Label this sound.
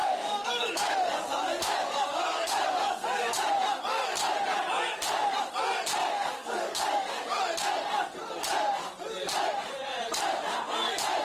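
chest beating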